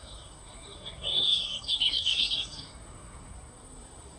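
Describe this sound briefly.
Small songbird singing short bouts of high, quick chirps over a steady outdoor background hiss.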